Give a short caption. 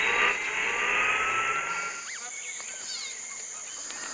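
Small robot's motor whirring in rising glides as its head turns and its camera lens moves.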